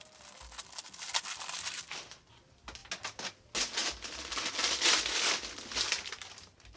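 Wrapping paper being torn and crumpled off a gift box, in two bouts of crinkling and ripping with a short pause between them. The second bout, about three and a half seconds in, is the louder.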